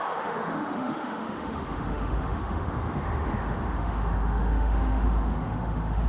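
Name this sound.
traffic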